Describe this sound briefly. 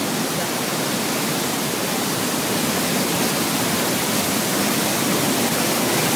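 Powerful waterfall in heavy flow, water plunging down a cliff and crashing below: a steady, unbroken rush.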